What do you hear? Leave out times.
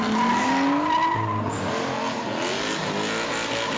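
Two drift cars, a 1UZ V8-swapped Toyota Corolla KE70 and a Nissan Cefiro, sliding in tandem: engines revving up and down over and over as the tyres squeal and skid.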